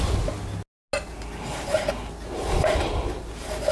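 Kitchen knife slicing through cherry tomatoes on a wooden cutting board, the blade tapping the board a few times.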